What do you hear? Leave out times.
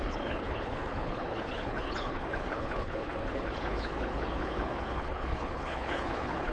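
Boeing 777-300ER's twin GE90 turbofans at taxi power, a steady rumble as the airliner taxis and turns.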